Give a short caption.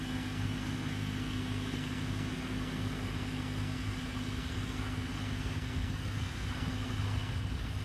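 A sailing yacht's engine running steadily as the boat motors along, a low even hum.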